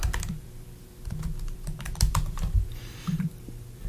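Typing on a computer keyboard: quick keystrokes in a few irregular bursts as a short phrase is typed.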